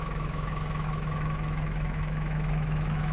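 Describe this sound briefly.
Mercedes-Benz Atego 1018 truck's diesel engine idling steadily, a low, even rumble with a constant hum.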